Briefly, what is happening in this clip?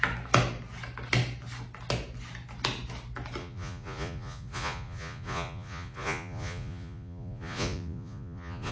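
Tarot cards being handled and laid down one by one on a wooden tabletop.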